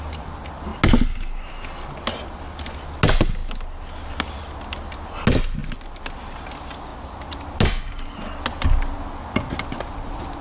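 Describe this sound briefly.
Sledgehammer driving a steel splitting wedge into a log round.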